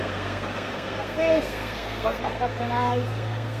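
A vehicle engine running with a steady low hum, with a few faint snatches of voices over it.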